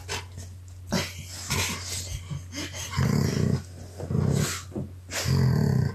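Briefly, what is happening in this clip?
Dogs play-fighting.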